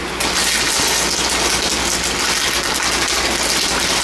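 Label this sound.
snack wrapper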